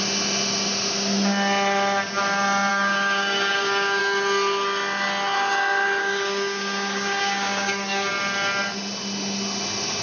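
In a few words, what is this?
CNC router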